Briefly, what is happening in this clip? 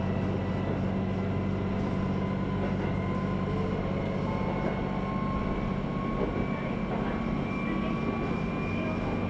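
Diesel engine of a JR KiHa 11 railcar idling steadily with the car at a standstill, heard from inside the passenger cabin.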